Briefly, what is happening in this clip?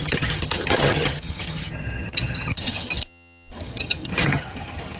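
Kitchen prep handling sounds: utensils clicking and clinking against the baking tray and dishes while food is handled.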